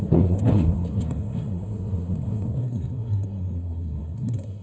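Car driving, heard from inside the cabin: a steady low road and engine rumble, with a few loud knocks and rattles in the first second.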